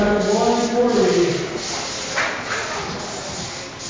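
A man's voice over a public-address system, drawn out on held notes for the first second and a half, echoing in a large hall. A short hiss follows about two and a half seconds in.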